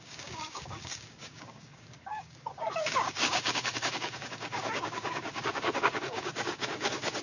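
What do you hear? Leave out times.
Hand-held garden saw cutting through the dry, fibrous old shields at the back of a large elkhorn fern.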